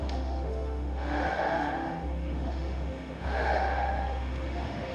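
A woman's slow, audible breathing into a close microphone: two soft breaths of about a second each, as she holds a yoga pose.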